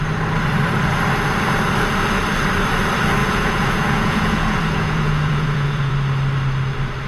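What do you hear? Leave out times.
Kawasaki Z1000SX's inline-four engine running under way on the road, its pitch sinking and climbing several times as the throttle is eased and opened through the bends, over a steady rush of wind and road noise.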